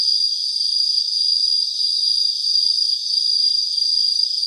Takano, Ritto City, Shiga Prefecture, Japan - Crickets in Takano Playground
Crickets at night in the trees between Takano Shrine and Takano Playground. Note: Traffic noise was reduced with a high-pass filter in Audacity.
8 September 2013